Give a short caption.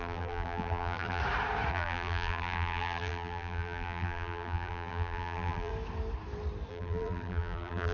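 A drifting car's engine revving up and down as its rear tyres screech and slide.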